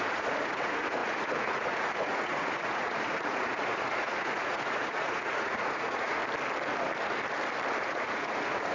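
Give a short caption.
A large audience applauding, steady and unbroken throughout: a long ovation.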